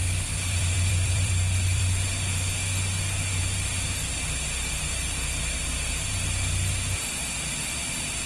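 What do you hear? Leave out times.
Factory machinery running steadily: a hiss with high whine tones and a low hum, which fits the pneumatic conveying of plastic pellets through metal tubes.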